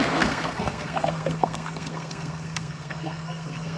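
River current swirling and trickling around a wading angler and a kayak, louder in the first second, with scattered small clicks. A steady low hum comes in about a second in.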